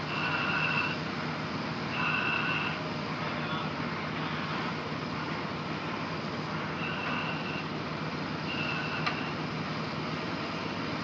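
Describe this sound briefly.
Heavy diesel plant running steadily, with about ten short high beeps at irregular intervals over it.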